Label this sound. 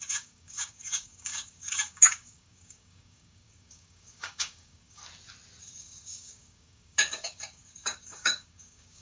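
chandelier parts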